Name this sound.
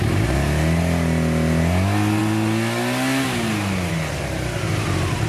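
motorcycle engine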